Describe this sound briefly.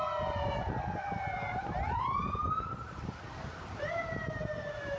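Several police car sirens wailing at once, their rising and falling sweeps overlapping at different pitches.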